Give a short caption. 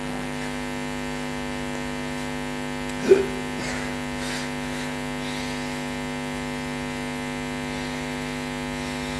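A person hiccuping.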